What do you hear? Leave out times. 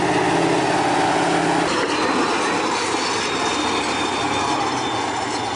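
Tatra 815 6x6 trial truck's diesel engine working hard as it crawls across a steep grassy slope.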